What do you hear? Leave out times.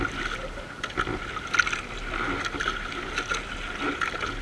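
Water rushing and splashing against a kayak's bow as the boat is paddled along.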